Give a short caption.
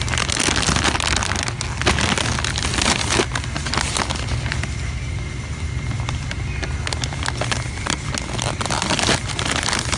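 Plastic snack pouch crinkling and crackling in a hand as it is gripped and turned over, in irregular bursts, over a steady low hum.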